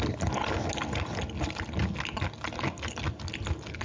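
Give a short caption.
Close-up chewing of raw baby squid sashimi.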